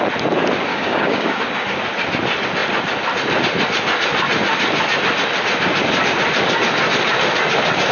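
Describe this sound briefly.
Durango & Silverton K-28 steam locomotive No. 473 running across a steel truss bridge with its train, a steady rolling and working noise.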